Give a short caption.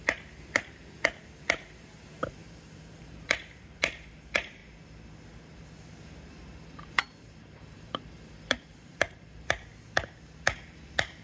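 Metal-headed mallet striking a wooden block held on top of a steel ground stake, driving the stake into the ground.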